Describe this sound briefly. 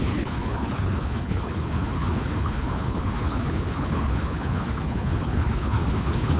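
City street ambience.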